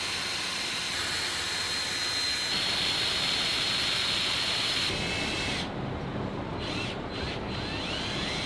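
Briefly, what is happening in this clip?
Electric power tool running with a high motor whine, changing abruptly several times.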